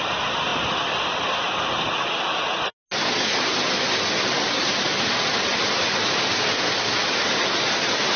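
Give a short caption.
Heavy rain pouring down in a steady, loud hiss.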